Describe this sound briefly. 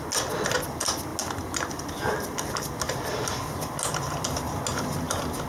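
Irregular metallic clicks and taps from a T-handle spark plug wrench being turned by hand as a spark plug is screwed back into the cylinder head and tightened.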